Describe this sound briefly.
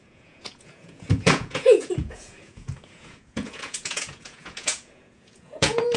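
Plastic water bottle being flipped and clattering onto a wooden floor: a string of sharp knocks and thuds.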